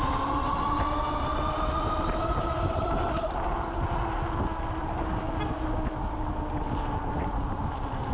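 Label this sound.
electric motor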